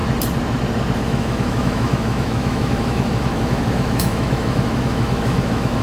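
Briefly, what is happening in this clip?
CC 201 diesel-electric locomotive engine idling close by: a steady low drone with its cooling-fan rush. A few faint, sharp high ticks sound over it.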